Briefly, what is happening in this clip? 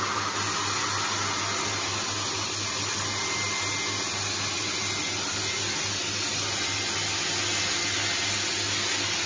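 Electric air pump blowing through a hose into a vinyl inflatable toy: a steady motor and airflow noise with a low hum.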